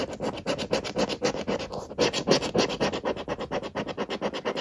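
A coin scratching the latex coating off a paper scratchcard in quick back-and-forth strokes, about seven a second, with short pauses about one and a half seconds in and again near the end.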